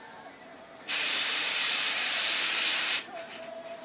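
Airbrush spraying paint: one hiss of compressed air lasting about two seconds, starting about a second in and cutting off sharply.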